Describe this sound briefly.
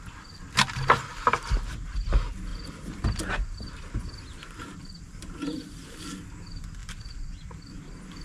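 Rustling, scraping and crackling of dry mouse-nest debris being pulled by a gloved hand out of a tractor's rusty steel battery tray.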